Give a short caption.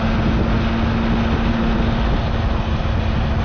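Motorcycle engine cruising at a steady road speed of about 50 to 60 mph, with a constant rush of wind and road noise, heard from on the bike. The engine note holds nearly steady, with small shifts in pitch.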